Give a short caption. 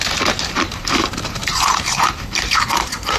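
Hard crushed ice being bitten and chewed close to the microphone: dense, steady crunching with many sharp cracks.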